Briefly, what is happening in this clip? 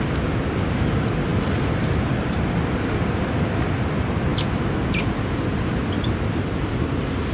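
Small songbirds giving short, high chirps scattered throughout.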